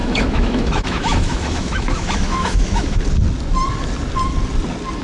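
1994 Specialized Stumpjumper FSR mountain bike rolling down a dirt trail: a steady low rumble of tyres on the ground, with clicks and rattles of the chain slapping against the frame over bumps.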